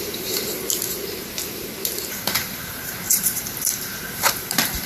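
A walnut shell cracks sharply at the very start. Then it is near quiet, with a few faint, scattered clicks.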